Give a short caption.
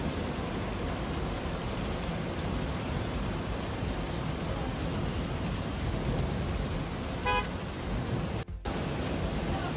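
Steady rushing noise of a muddy flash-flood torrent with heavy rain.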